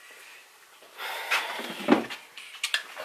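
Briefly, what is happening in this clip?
Clatter of objects being handled and set down on a workbench: a rustle.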